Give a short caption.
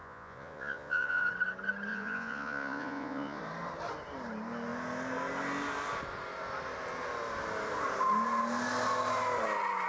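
Nissan R32 Skyline sedan's engine revving up again and again as the car is slid through tight turns.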